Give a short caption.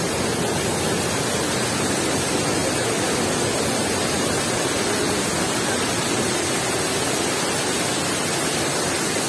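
Waterfall water pouring over a rock ledge, heard close up: a loud, steady rush of falling and splashing water.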